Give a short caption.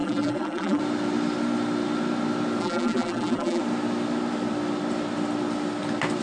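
Geothermal heat pump starting up in cooling mode.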